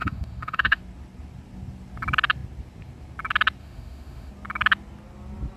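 A toad croaking: six short buzzing calls from its inflated vocal sac, the first two close together, then about one a second.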